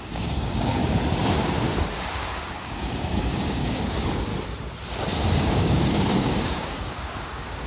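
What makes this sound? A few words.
sea waves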